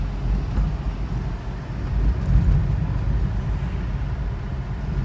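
Steady low rumble of a Mitsubishi Jolie minivan driving on a road, heard from inside the cabin: engine and road noise while under way.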